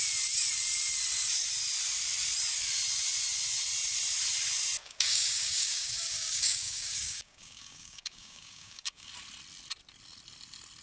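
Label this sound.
belt sander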